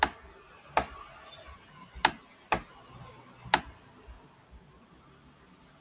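Computer mouse clicking: five short, sharp clicks spread unevenly over about four seconds.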